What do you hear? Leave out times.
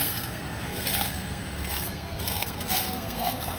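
Busy street ambience: a steady low traffic rumble with indistinct voices talking in the background and a few short clicks.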